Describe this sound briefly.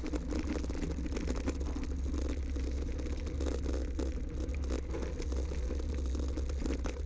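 Wind buffeting a bike-mounted action camera's microphone, with tyres rumbling and clattering over a loose gravel track as an electric mountain bike rides along at speed.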